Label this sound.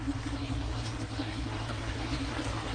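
trickling water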